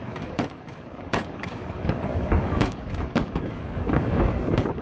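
Aerial firework shells bursting in an irregular string of sharp bangs about every half second, with a low rumble between them.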